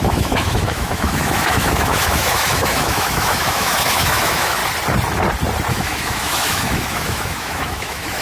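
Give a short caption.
Sea water rushing and splashing along the hull of a sailing yacht under sail.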